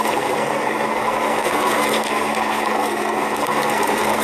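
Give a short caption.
Car driving on a snow-covered road, heard from inside the cabin: a steady engine hum with scattered light ticks and clicks throughout.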